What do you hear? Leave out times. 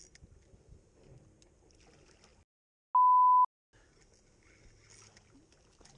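Rustling, scraping and knocking of someone clambering along a fallen tree trunk.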